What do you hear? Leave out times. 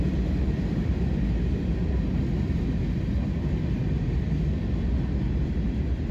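A freight train's cars rolling steadily through a grade crossing at speed, a continuous heavy rumble of wheels on rail.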